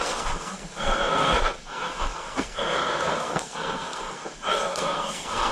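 A person breathing hard and out of breath close to the microphone, in regular heavy in-and-out breaths, winded from running.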